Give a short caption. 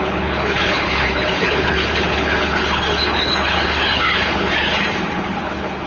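Outdoor railway-yard ambience.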